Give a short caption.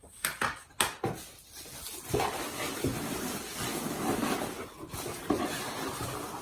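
Handling noise of small items: a few light clicks and knocks as things are set down.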